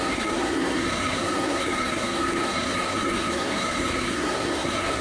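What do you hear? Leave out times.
Small electric motor of a toy borewell drilling rig running steadily, turning a threaded-rod drill, with a constant high whine over a hiss.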